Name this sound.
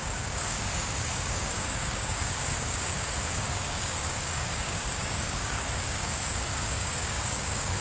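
insect chorus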